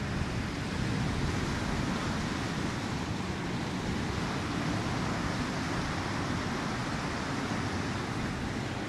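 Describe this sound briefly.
Steady rushing of a swollen river in flood, close to overflowing a bridge.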